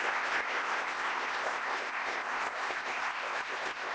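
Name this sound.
applause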